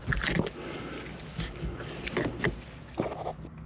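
Handling noise of a liner insert being worked in a car's interior storage compartment: a few light clicks and knocks, scattered and irregular.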